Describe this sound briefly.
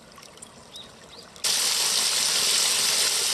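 A shallow stream running and trickling over stones, heard in several clips joined with abrupt changes in loudness.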